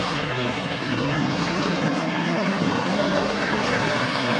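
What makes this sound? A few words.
race car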